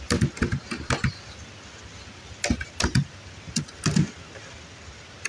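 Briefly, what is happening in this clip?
Laptop keyboard being typed on: short, irregular runs of keystroke clicks with pauses between words.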